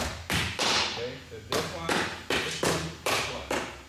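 A rattan eskrima stick striking a padded, helmeted sparring dummy over and over: a quick, uneven series of about ten sharp hits, each ringing briefly in the hall.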